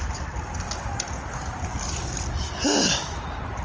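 Steady low outdoor rumble on a phone microphone, with a short voice sound falling in pitch about three seconds in.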